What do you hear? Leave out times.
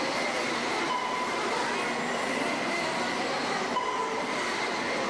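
Radio-control off-road cars racing on a dirt track: a steady wash of motor and gear whine with tyre noise.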